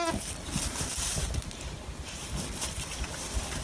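A single short sheep bleat right at the start, then near silence with faint scattered rustles.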